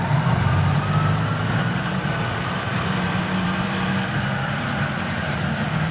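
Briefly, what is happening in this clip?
Fire trucks' Detroit Diesel engines pulling away and driving past.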